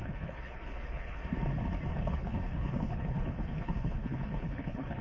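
Steady low underwater rumble and churning water noise picked up by a submerged camera.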